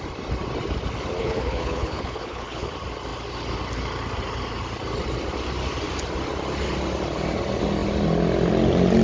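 Street traffic noise with a low wind-like rumble; near the end a motorcycle engine grows louder.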